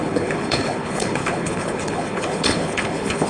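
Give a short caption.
Wire whisk beating a cocoa biscuit-cake batter in a steel bowl.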